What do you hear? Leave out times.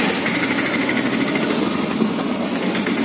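Small engine running steadily with a fast, rattling beat.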